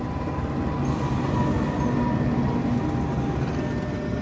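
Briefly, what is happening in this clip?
Passenger train hauled by a CC 201 diesel-electric locomotive approaching and passing.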